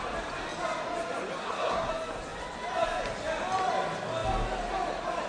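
Indistinct shouting voices from the spectators and the fighters' corners, with dull thuds of kicks and footwork on the ring canvas; a deeper thump about four seconds in.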